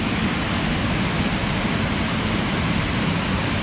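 Waterfall pouring from a rock cleft into a plunge pool: a steady, even rush of water.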